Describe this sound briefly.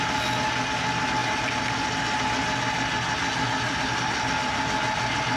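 A small metal lathe runs steadily while boring out a brass wheel blank.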